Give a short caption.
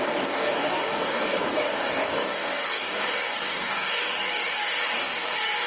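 Concrete block plant machinery running: a loud, steady industrial din from the mixer, feed hopper and conveyors.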